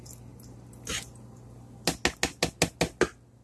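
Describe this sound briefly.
Pot of broth simmering under soaking rice-noodle blocks, with scattered drip-like pops over a steady low hum.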